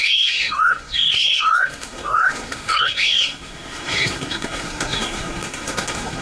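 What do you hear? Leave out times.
A colony of cockatiels calling, with many short repeated chirps.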